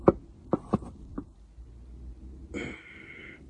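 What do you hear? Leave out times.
Handling noise from a phone being carried and repositioned: about eight sharp clicks and knocks in quick succession.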